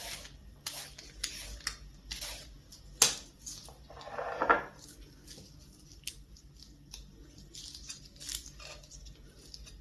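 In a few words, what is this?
vegetable peeler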